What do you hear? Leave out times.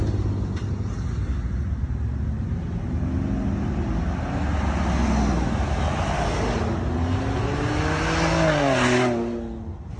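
Cars and pickup trucks accelerating past one after another, their engines swelling loud as each goes by, about three passes in all. The last one revs higher and higher.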